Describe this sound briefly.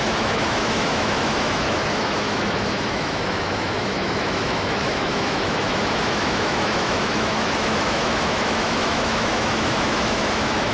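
An RC flying wing's 850kv brushless electric motor and 12x8 propeller running under power in flight, picked up by the onboard camera under loud, steady wind rush over the microphone, with a faint steady hum from the propeller.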